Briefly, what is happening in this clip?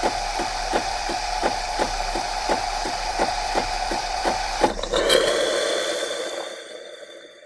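De'Longhi Magnifica Pronto automatic coffee machine on its cappuccino cycle, frothing milk from its milk carafe into the cup. It whirs and clicks as it starts.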